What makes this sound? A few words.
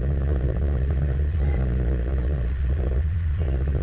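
boat engine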